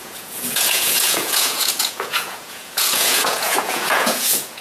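Rustling and crinkling of a stiff new cotton bandana being handled, folded and put down, in two bouts, the second starting about three seconds in.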